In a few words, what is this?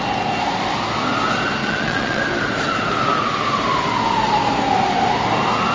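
siren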